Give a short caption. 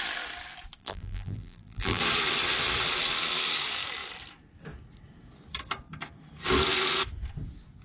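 Cordless electric ratchet with a 10 mm socket running in bursts as it backs out transmission pan bolts.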